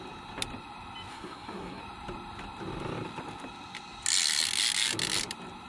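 Fishing reel being cranked with a fish on the line, its gears and ratchet clicking and whirring. About four seconds in come two loud bursts of hiss-like noise, each about a second long.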